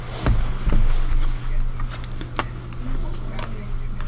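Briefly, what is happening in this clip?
Trading cards being handled and flipped through by hand, the stiff cards sliding against each other with small ticks and several sharp clicks.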